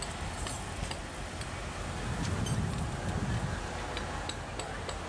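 Steady low rumble of engines and road traffic, with scattered faint clicks.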